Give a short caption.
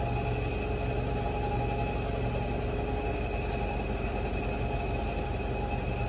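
Drill press running a wire wheel brush, with the steel butt plate of an 1873 Springfield trapdoor rifle held against it to scrub off rust loosened by boiling.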